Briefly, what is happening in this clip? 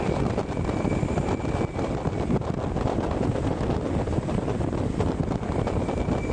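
Steady rush of wind and road noise from a moving bus, heard from its roof.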